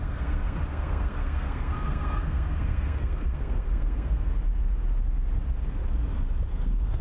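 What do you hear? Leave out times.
Car driving on the road: a loud, steady low rumble of road and engine noise, with wind buffeting the microphone.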